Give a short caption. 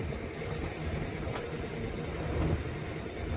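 SANY crawler excavator's diesel engine running with a loud, steady low hum.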